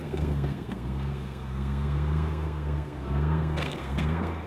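Vehicle engine running at low speed while crawling along an overgrown trail, revving up briefly about three and a half seconds in. Sticks and brush crack and snap around the same moment.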